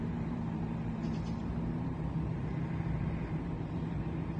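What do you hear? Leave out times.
A steady low machine hum made of several fixed tones, with a few short, faint high chirps scattered over it.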